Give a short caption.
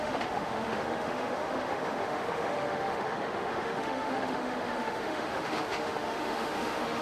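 Diesel engines of working hydraulic excavators running steadily, their pitch wavering slowly.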